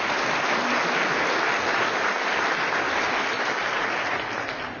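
Congregation applauding, dying away near the end.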